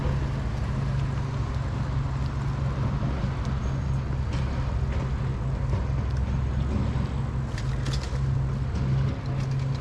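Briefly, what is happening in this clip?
Steady low rumble of outdoor city background.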